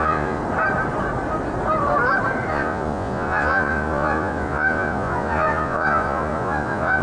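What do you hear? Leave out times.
A flock of Canada geese honking, many calls overlapping.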